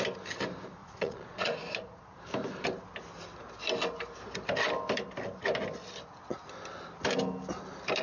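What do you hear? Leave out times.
Log being adjusted by hand on a band sawmill bed: irregular bursts of metal clicking and ratcheting mixed with wood scraping and rubbing, with short pauses between.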